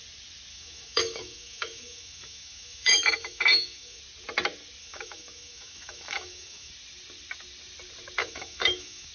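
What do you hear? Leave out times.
Aluminium adapter plate knocking and clinking against an outboard's lower unit housing as it is set down, shifted and lifted off by hand. The knocks come at irregular intervals, a few with a brief metallic ring.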